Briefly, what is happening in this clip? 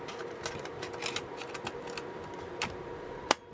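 Sony MZ-NE410 MiniDisc Walkman being opened and shut by hand.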